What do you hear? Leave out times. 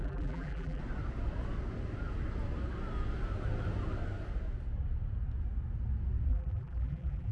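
Road traffic noise.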